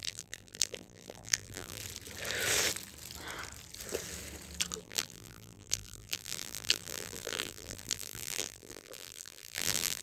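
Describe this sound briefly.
Two people biting into and chewing sauce-covered spicy hot chicken wings, with irregular crunches and clicks, and plastic food-handling gloves crinkling.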